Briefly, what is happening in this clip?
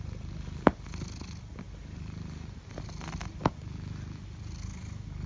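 Tabby cat purring steadily, a low, pulsing rumble, while it is stroked under the chin. Three sharp clicks stand out above the purr.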